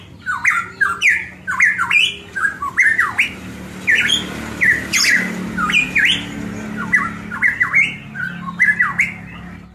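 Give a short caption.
Caged pitohui (cucak emas Papua) singing loudly.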